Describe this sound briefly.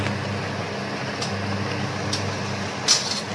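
An induction cooktop humming steadily, with a few sharp metallic clicks as a small spoon taps against the steel spice tins of a masala box.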